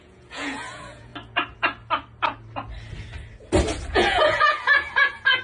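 A woman laughing in short rhythmic bursts, about four a second. A sudden thump comes about three and a half seconds in, followed by louder, more intense laughter.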